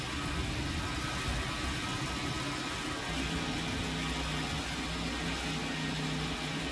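An engine idling steadily: an even low hum with a few steady tones and no breaks.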